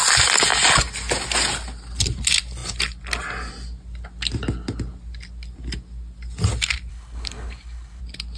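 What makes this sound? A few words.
coin wrapper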